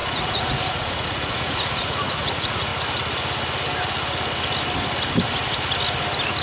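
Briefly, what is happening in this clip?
A bird singing a long, unbroken run of rapid high chirping notes over a faint steady hum.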